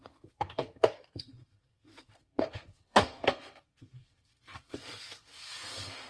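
Small metal ratcheting wrenches clicking and clinking as they are slotted into the pockets of a fabric wrench roll, a string of light knocks. About five seconds in comes a couple of seconds of cloth rubbing as the roll is smoothed and handled.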